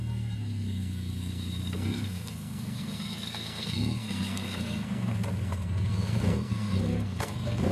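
1991 Chevrolet S-10 Blazer's engine running and revving as the truck drives over rough, grassy ground. The engine note holds steady at first, then rises and falls repeatedly from about three and a half seconds in, with a few knocks and clatters from the truck over the bumps.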